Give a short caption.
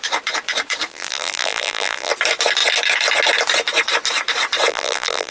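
Small wooden hand plane shaving a wooden box's edges in rapid short strokes: a continuous scratchy rasp of blade on wood.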